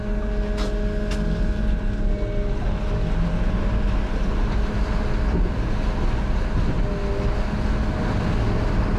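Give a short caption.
City bus running through wet, flooded streets, heard from inside the driver's cab: steady drivetrain noise with a constant hum and tyres hissing through standing water.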